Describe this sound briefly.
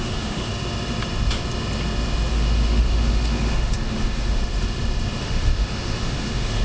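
Twisted glutinous rice pretzel dough deep-frying: hot oil bubbling and sizzling steadily over a low rumble, with a few light clicks of metal tongs against the pieces and the fryer basket.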